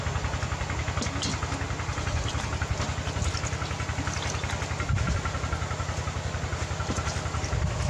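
A small engine idling steadily off-screen, with a fast, even low pulse. A few light clicks come about a second in, and a sharper thump about five seconds in, with another softer one near the end.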